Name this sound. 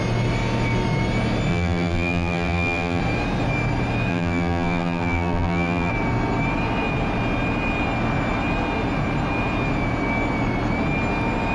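engine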